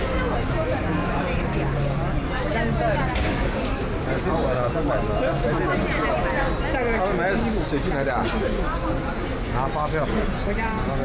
Nanjin Road, Shanghai - in the Apple Store
in the Apple Store, Binaural recording, Zoom H6+ Soundman OKM II
Shanghai, China, November 2013